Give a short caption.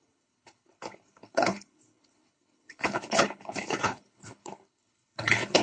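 Wet clay diyas being handled in a steel bowl of water: short, irregular bursts of clay clinking and scraping against the steel.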